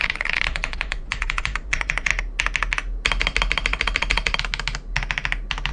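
Ajazz AK820 Pro gasket-mount mechanical keyboard with PBT keycaps being typed on quickly: a dense run of key clacks, spacebar presses among them, broken by two short pauses.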